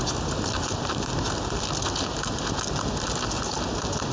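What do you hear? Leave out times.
Guinea pig chewing timothy hay.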